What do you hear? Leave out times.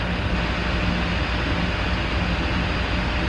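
Steady room tone: an even hiss with a low hum, unchanging throughout, with no distinct events.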